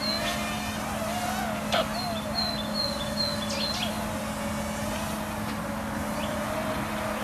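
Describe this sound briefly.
Parrot Rolling Spider minidrone's four small electric propellers whining in flight.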